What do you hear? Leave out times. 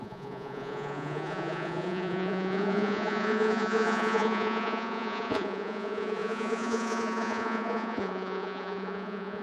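Honda Civic WTCC TC1 race cars, each with a 1.6-litre turbocharged four-cylinder engine, accelerating hard out of a corner one after the other.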